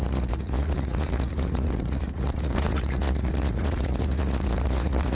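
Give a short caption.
Wind buffeting the microphone of a camera on a moving bicycle, with road noise from riding on a wet road: a loud, steady low rumble with scattered small clicks.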